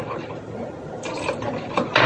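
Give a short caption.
Wire whisk beating a runny flour batter in a plastic bowl: soft scraping and sloshing.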